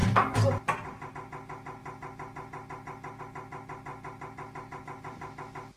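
A couple of loud, sharp hits, then a steady mechanical-sounding drone pulsing about six or seven times a second that cuts off suddenly about six seconds in.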